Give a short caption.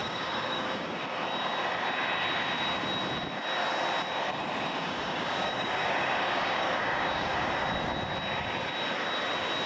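Jet airliner engines at low taxi power, heard up close as a steady loud rush.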